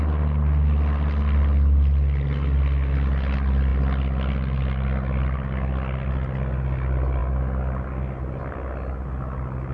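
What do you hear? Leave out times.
Light single-engine propeller airplane at full takeoff power: a loud, steady engine and propeller drone that starts suddenly and eases slightly as the plane lifts off and climbs away.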